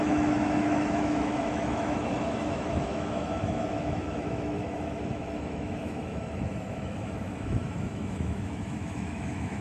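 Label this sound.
train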